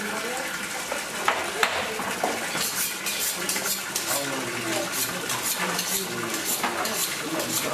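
A filleting knife cutting and scraping through swordfish flesh along the bones, with a rapid run of sharp scraping strokes, about three a second, from about two and a half seconds in.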